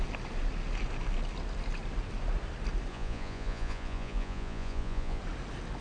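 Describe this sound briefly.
Kayak paddling: the paddle blades dipping and pulling through the river water, and water washing along the plastic hull, over a steady low rumble.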